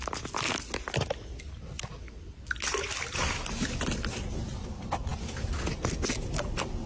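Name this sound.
plastic packet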